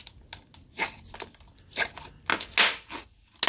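Thick clay slime being squeezed, folded and pressed by hand, giving irregular crackly pops and tearing sounds, with a few louder pops in the second half. The slime is a little overactivated, so it tears rather than stretches.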